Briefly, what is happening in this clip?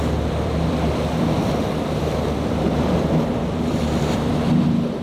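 Outboard engines of fast powerboats running at speed, a steady engine drone over the hiss of spray and wind.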